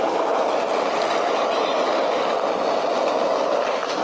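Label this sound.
skateboard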